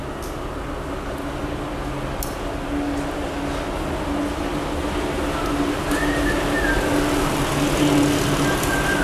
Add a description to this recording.
cyclists on Bristol to Bath trail riding through an old rail tunnel